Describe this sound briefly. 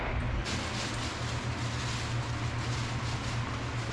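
Steady low hum and hiss of a tiled shower room.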